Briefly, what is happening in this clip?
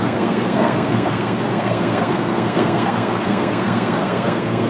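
Steady rush of running water in seafood market tanks, even and unbroken.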